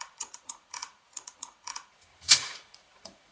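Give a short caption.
Metal mechanism of a 1932 Remie Scout portable typewriter being worked by hand: scattered sharp clicks and clatter of its levers, ratchet and typebars.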